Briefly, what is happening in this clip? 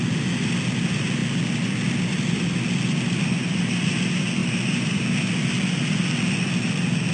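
Steady outdoor background noise on an outdoor microphone: a low rumble with a fainter hiss above it, with no distinct calls or knocks.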